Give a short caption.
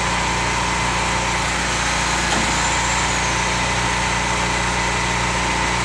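Steady drone of an idling motor-vehicle engine, unchanging throughout, with a faint high whine that rises and falls a few times.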